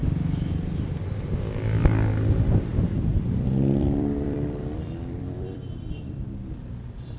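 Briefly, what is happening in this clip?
Traffic and engine noise while driving slowly in town.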